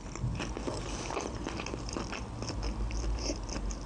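Close-miked chewing of a mouthful of sushi roll: a string of small, irregular wet mouth clicks.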